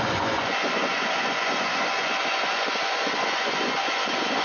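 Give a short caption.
Steady machine noise in a truck repair workshop.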